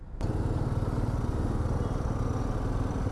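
Motorcycle engine running with road and wind noise while riding along a highway at around 40–50 km/h, a steady noise that sets in about half a second in and drops away near the end.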